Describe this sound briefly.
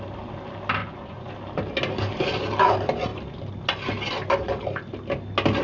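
Metal ladle stirring and scraping chunks of tripe around a metal pot, with irregular clinks against the pot, as the tripe starts frying in freshly added oil.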